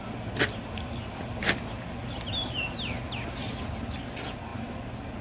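Two sharp clicks about a second apart, then a few short, quick bird chirps, over a faint steady outdoor background hum.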